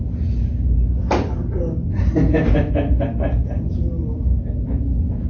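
A single sharp crack about a second in as the chiropractor thrusts by hand on the prone patient's back during her exhale: a manual spinal adjustment. A brief murmur of voice follows.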